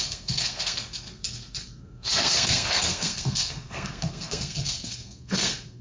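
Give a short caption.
A dog whines briefly.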